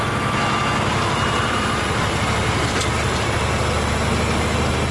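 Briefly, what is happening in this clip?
Semi-truck's diesel engine and road noise heard inside the cab while driving on the highway: a steady drone with a faint whine that slowly rises in pitch.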